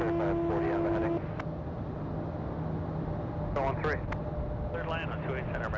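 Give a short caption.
Air traffic control radio, narrow and muffled like a phone line, with short stretches of faint, unclear speech.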